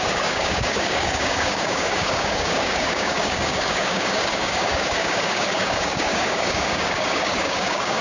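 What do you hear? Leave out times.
Steady rushing of flowing water, like a mountain stream, unbroken throughout.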